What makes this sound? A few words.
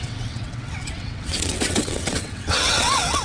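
laughter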